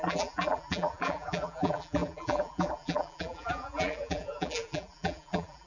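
Steady rhythmic knocking, about four sharp strikes a second, with a continuous high chirring of crickets behind it.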